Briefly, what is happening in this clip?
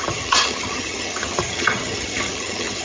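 Wooden spoon stirring a creamy fruit salad in a glass baking dish, knocking against the glass in irregular sharp taps.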